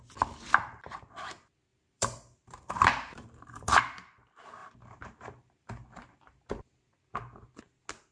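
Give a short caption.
Small neodymium magnet balls clicking and rattling as blocks of them are snapped together and pressed into place by hand. The clacks come in irregular clusters with short pauses between them.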